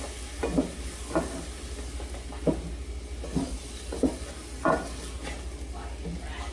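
Wooden spatula stirring wet chicken curry in a stainless steel pot, with irregular soft knocks and scrapes against the pot about once a second.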